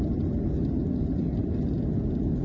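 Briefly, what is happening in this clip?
Inside the cabin of a Boeing 737 on its takeoff roll: the jet engines at takeoff thrust and the rumble of the wheels on the runway, a loud, steady, deep noise.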